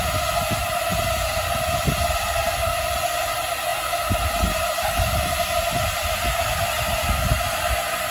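A swarm of small quadcopter drones hovering together, their propellers making a steady, even hum of several blended pitches, with irregular low rumbling underneath.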